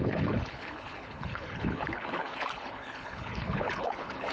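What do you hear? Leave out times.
Kayak paddling on calm water: paddle blades dipping and splashing at irregular intervals, water trickling, and a few sharp knocks.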